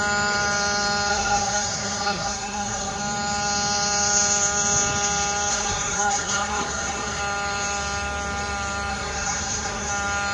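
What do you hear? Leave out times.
Engine-electric hybrid quadcopter (eirobotix D130 X4) in flight, its onboard combustion engine and propellers making a steady droning hum that holds one pitch.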